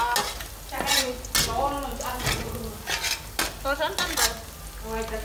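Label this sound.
wok stirring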